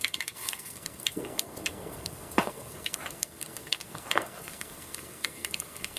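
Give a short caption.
Mustard seeds popping and sizzling in hot coconut oil as raw rice fries in it.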